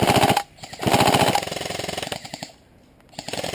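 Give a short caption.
Airsoft rifles firing bursts of fully automatic fire, a rapid even rattle. There are about four bursts.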